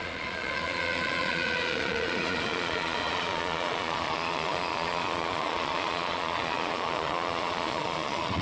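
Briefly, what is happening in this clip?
Indian Railways passenger train hauled by a WAG-7 electric locomotive passing through a station at speed.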